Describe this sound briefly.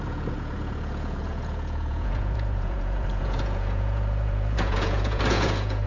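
Bobcat 853 skid steer's diesel engine running as the machine drives up to the shop.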